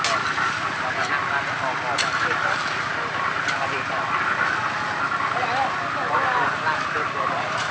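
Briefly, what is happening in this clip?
Small concrete mixer turning, with gravel and cement churning in its drum.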